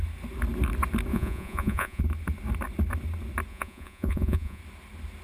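Sea swell sloshing and slapping around a kayak at a rocky cave mouth, with an irregular run of short, sharp splashes and knocks. A steady low rumble of wind and water on the microphone runs underneath.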